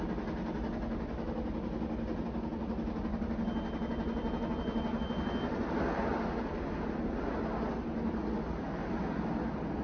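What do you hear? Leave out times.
CTA 2600-series rapid transit car running along the track: a steady rumble of wheels on rail with a humming drone from the running gear.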